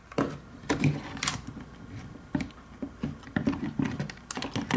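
Sharp, irregular plastic clicks and knocks as a circuit board is lifted out of a carbon monoxide detector's plastic housing and handled, starting about half a second in, with the loudest knock near the end.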